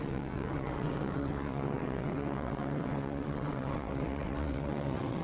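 Steady low rumble of road traffic from the street beside the walkway.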